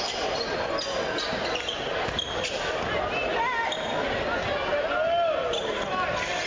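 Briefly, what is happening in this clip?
A basketball being dribbled on a hardwood gym floor, a run of repeated bounces, while the crowd talks and calls out.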